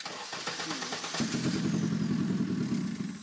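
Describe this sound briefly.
Honda R18A inline-four engine on a bare test stand being started.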